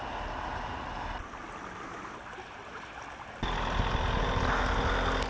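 Steady rush of a flooded river. About three and a half seconds in it cuts, louder, to a van's engine running as it drives along a road under floodwater, with water washing around it.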